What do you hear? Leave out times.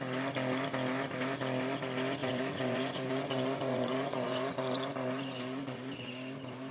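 Compact Ford Ranger pickup doing a burnout.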